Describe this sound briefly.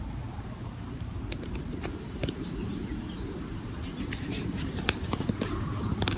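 Small birds chirping now and then.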